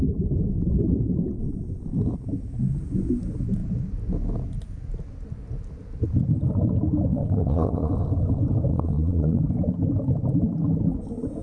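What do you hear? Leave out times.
A scuba diver's exhaled air bubbles rumbling underwater, muffled through the GoPro's waterproof housing. There are two long stretches of rumbling.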